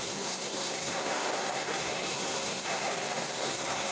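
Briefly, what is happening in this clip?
Robotic MIG welding on steel pipe: the arc crackles and hisses steadily, with the sound changing character a few times.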